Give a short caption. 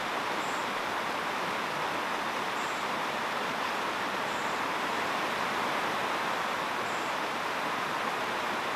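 River water rushing.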